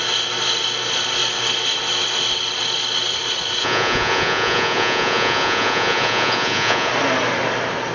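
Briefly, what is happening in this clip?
Hendey metal lathe turning a stainless steel tube, taking a light skim cut on the outside diameter, with a steady high whine from the cut.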